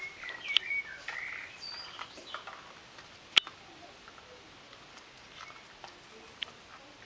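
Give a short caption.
Petit Brabançon puppies at play over a rubber toy.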